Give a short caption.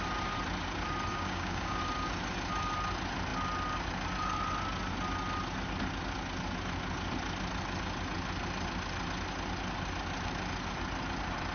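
Diesel engine of a crawler-mounted rotary drilling rig running steadily while boring a hole for a catenary mast.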